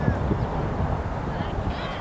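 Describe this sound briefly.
Wind buffeting the microphone in an uneven low rumble.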